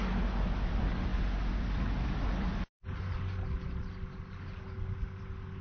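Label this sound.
rumble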